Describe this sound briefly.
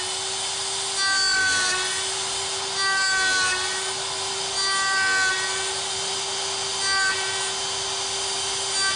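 CNC router spindle running with a steady whine while a dovetail bit cuts a mahogany drawer-box tail board.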